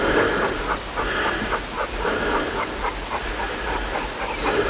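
Heavy panting: rhythmic breaths about once a second.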